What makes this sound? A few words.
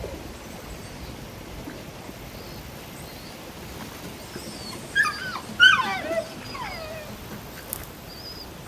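dog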